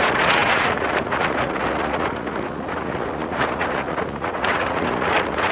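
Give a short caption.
Wind rushing and buffeting on the microphone of a camera carried on a vehicle moving at highway speed, over road and traffic noise, with irregular gusty surges.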